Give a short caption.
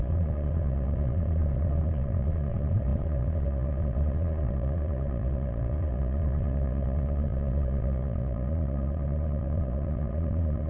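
Piper PA-28's piston engine and propeller running at low taxi power, a steady drone heard from inside the cockpit.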